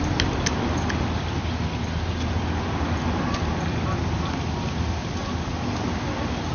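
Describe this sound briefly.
Outdoor ambience.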